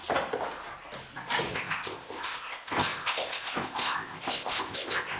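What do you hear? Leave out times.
Two dogs, a Hungarian vizsla and a black-and-white pointer, play-fighting.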